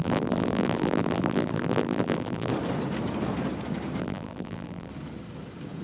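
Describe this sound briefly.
Vehicle tyres rolling and crunching over loose rocks and gravel on a dirt trail, a dense clatter of stones with an engine running underneath.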